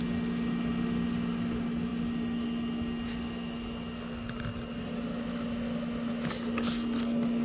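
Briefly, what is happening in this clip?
High-power 12-volt fan on a Nature's Head composting toilet's exhaust, running steadily: a constant white-noise rush of air over a low, even hum.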